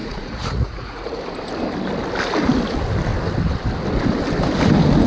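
Wind buffeting the microphone over sea waves washing, with two louder surges of water about halfway through and near the end.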